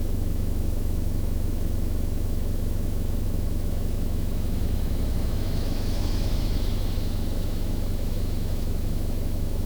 the city, the country & me: may 18, 2010
Berlin, Germany